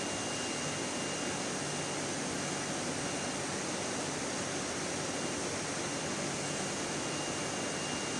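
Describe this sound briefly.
Steady running noise of a polyethylene pipe extrusion line: an even rushing hiss with a thin, high steady whine over it and a low hum beneath.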